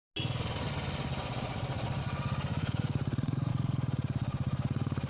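Royal Enfield Bullet's single-cylinder engine running under way, a steady, evenly pulsing firing beat. It starts abruptly a moment in.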